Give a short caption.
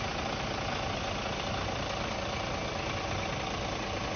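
Mercedes-Benz Travego coach's diesel engine idling steadily, close up at the open engine bay, with a constant whine running over the engine note.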